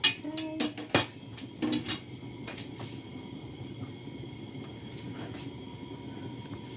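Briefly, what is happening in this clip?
Kitchenware clattering.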